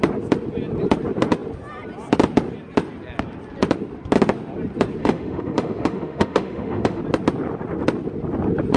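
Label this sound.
fireworks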